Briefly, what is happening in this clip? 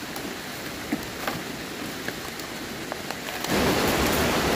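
Large leaves rustling as they are picked and handled, with a few crisp snaps of stems.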